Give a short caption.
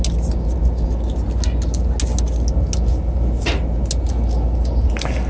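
Irregular sharp clicks and light taps of small tools and parts being handled, over a steady low hum.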